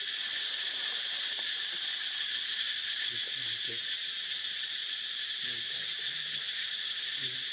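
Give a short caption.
Insects buzzing in a steady, unbroken chorus, high-pitched and constant.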